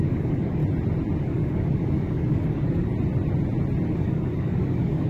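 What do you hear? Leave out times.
Jet airliner cabin noise at cruise altitude: a steady, loud, low rumble of engines and airflow that does not change.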